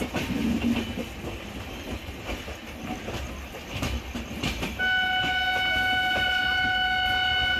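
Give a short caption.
Passenger train rolling with a steady rumble and irregular clickety-clack knocks of the wheels over rail joints and points.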